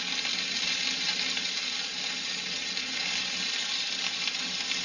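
Food sizzling steadily in a frying pan: an even, unbroken hiss.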